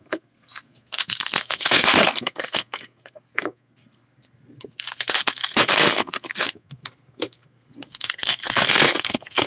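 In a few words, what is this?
card pack wrapper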